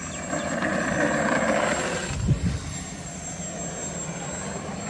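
Radio-controlled aerobatic model airplane's propeller motor throttling up for a takeoff run, loudest for about two seconds. A dull thump comes about two and a half seconds in, then a steadier, quieter drone as the plane climbs away.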